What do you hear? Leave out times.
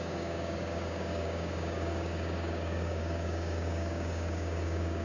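Cooks AC36 hydraulic band sawmill running, its band blade cutting through a log as the head feeds forward: a steady low machine hum under a dense, even cutting noise.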